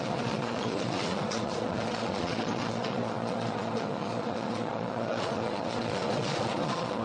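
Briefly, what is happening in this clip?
Solaris Urbino 18 III Hybrid articulated bus on the move, heard from inside the cabin: a steady drivetrain hum and whine over road noise.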